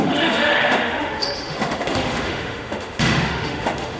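Indoor football match in an echoing sports hall: players calling out, with thuds of the ball being kicked or bouncing. There are two sudden loud moments, one at the start and one about three seconds in.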